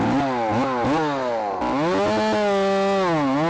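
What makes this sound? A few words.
chainsaw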